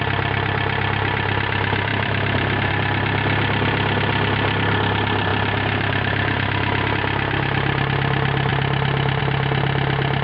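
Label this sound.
diesel engine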